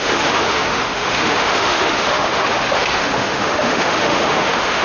Cor Président John Fitzgerald Kennedy, Marseille, France - Marseille - Plage du Prophète
Marseille
Plage du prophète
Ambiance du matin à l'heure de l'ouverture des activités nautiques
21 August 2019, 09:30